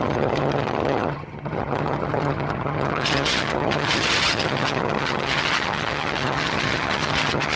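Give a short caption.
Wind buffeting the microphone of a camera on a bicycle riding fast down a mountain highway, heard as a loud, steady rushing noise.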